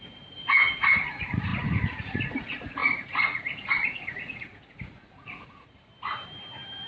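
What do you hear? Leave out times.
Puggle giving short, high-pitched barks and yelps.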